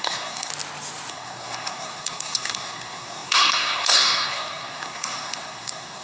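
Small clicks and rustles of a lectionary being handled at a lectern close to the microphone, with two louder knocks about three and three and a half seconds in, the second ringing out briefly.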